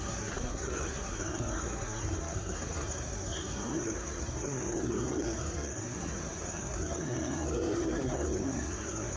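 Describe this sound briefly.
A steady high-pitched insect trill over the faint whir of a Husqvarna Automower robotic mower driving and cutting across the grass.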